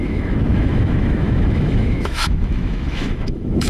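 Wind buffeting an action camera's microphone in flight under a paraglider: a loud, steady low rumble. A faint thin whistle fades out about two seconds in, and a few short sharp crackles follow in the second half.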